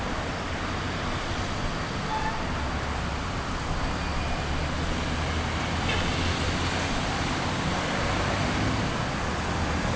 Cra., Medellín, Belén, Medellín, Antioquia, Colombia - Parqueadero de noche
Los grillos con los carros son los sonidos mas permanetes, en este de brea y saflato mojados por la lluvia, por lo cual se siente mucha calama en la compocion.